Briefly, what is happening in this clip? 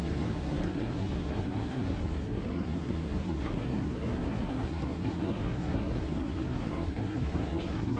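Boat engine running at a steady pitch while under way, with wind buffeting the microphone.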